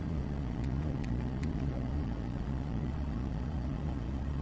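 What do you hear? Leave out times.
BMW 7 Series engine started remotely from its display key.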